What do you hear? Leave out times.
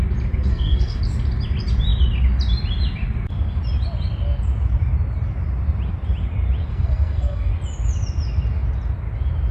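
Outdoor spring ambience: several songbirds singing and chirping, over a steady low rumble.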